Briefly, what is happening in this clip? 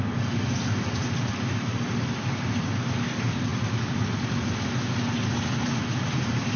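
Water being splashed onto a tiled floor for rinsing.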